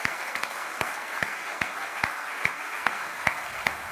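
Large audience applauding steadily, with sharp single claps from people close by standing out a few times a second.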